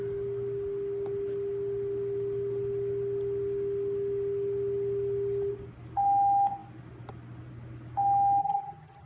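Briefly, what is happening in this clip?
Broadcast test tones of a TV station's over-the-air proof-of-performance test, played through a TV's speaker.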